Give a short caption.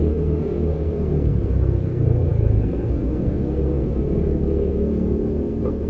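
Zebra dove calling.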